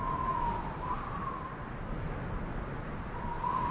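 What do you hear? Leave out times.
Steady rushing noise of the river's moving water and wind.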